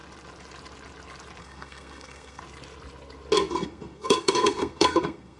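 Vegetables cooking in a metal karahi with a faint, steady sizzle. About three seconds in, a metal lid clatters onto the pan in several sharp, ringing clanks as it is set in place. The sizzle continues faintly after the clanks.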